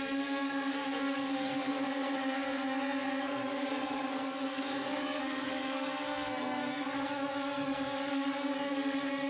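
WLtoys XK X1 quadcopter's brushless motors and propellers hovering with a steady, even buzzing hum. The pitch dips briefly about six and a half seconds in.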